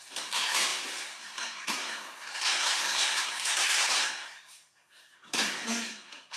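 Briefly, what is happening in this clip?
Two small dogs play-fighting on a tiled floor.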